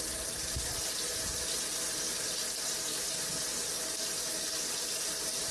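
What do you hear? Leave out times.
Kitchen faucet running steadily into a stainless steel sink.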